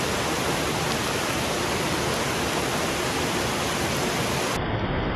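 Steady rushing of a rocky mountain stream flowing over stones. Near the end the sound turns duller and deeper.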